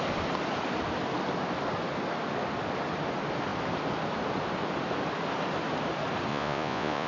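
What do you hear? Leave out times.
Fast mountain creek rushing over rocks and logs: a steady rush of whitewater.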